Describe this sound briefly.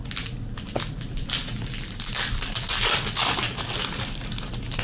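Hockey trading cards and their packaging handled by hand: three bursts of crinkling and rustling, with light clicks of cards between them.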